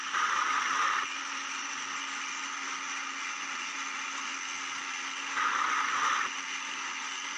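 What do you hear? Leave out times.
Battery-powered toy remote-control excavator: a steady electric whine.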